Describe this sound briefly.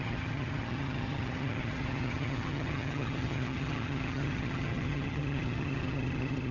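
Quad bike (ATV) engine running steadily while riding along on sand.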